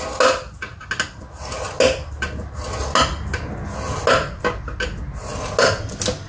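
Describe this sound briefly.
A scoring stylus pressed into the grooves of a plastic scoring board and drawn along them through thin patterned paper, one score line after another at half-inch steps.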